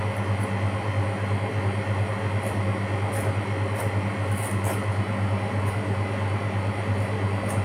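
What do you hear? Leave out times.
Steady machine hum of kitchen equipment, the loudest sound throughout. Over it come short, scattered high ticks and scrapes of a knife paring the skin off a bottle gourd.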